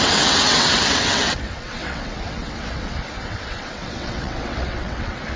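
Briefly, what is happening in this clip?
Loud, steady rushing noise of storm wind and rain on a phone microphone.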